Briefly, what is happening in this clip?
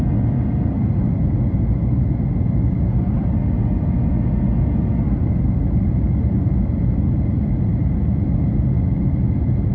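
Steady cabin noise inside a Boeing 737-900ER in flight: the dense low rumble of airflow and its CFM56-7B turbofan engines, with a thin steady whine above it.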